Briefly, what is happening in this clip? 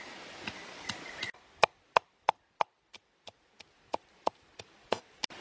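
Steady rush of a shallow stream.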